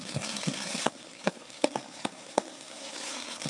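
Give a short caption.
Consumer firework battery (cake) firing: a string of sharp launch shots and bursting reports, with stretches of hissing and crackle.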